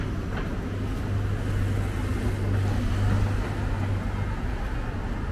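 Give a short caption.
City street traffic.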